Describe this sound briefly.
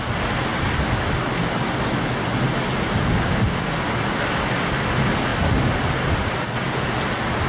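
Torrential rain pouring down in a violent thunderstorm: a loud, steady, dense hiss. Underneath it, wind gusts buffet the microphone with an uneven low rumble.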